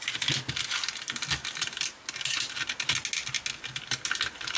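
Small, irregular clicks and taps of plastic and metal parts of a die-cast model car as they are handled and pressed into place on its chassis.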